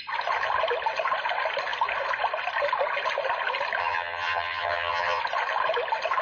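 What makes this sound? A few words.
alarm clock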